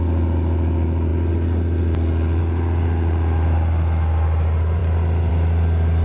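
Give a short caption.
Claas Dominator 208 combine harvester running steadily at working speed while harvesting sunflowers, with a strong low engine hum and higher machine whines.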